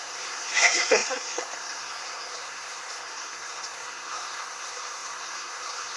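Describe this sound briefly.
Shallow river water flowing steadily.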